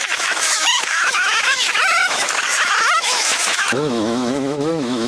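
Yamaha YZ 250 dirt bike engine revving up and down while riding a rough dirt track, with knocks over the bumps. About four seconds in it settles into a steadier, slightly wavering note.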